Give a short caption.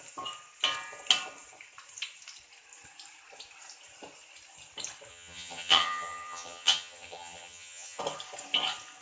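Chopped aromatics sizzling in hot oil in a metal wok, with a wooden spatula scraping and knocking against the pan as they are stirred.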